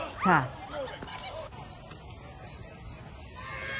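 A loud human cry falling steeply in pitch about half a second in, then a quieter stretch of street noise and a fainter cry near the end, from people in a street scuffle.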